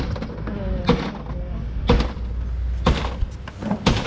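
Sugar cane being chopped with a blade on a bamboo table: five sharp chops, about one a second.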